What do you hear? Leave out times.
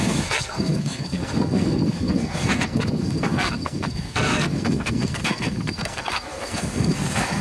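Irregular rustling and crackling of hands working electrical tape around a pump's drop wire, nylon safety rope and black poly pipe.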